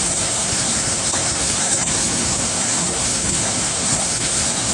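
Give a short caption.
Waterfall pouring over rocks.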